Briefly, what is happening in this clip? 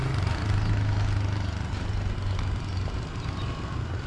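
Engines of vehicles passing on a street.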